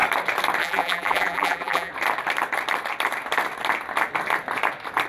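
Audience applauding, a dense run of hand claps that thins out and fades toward the end.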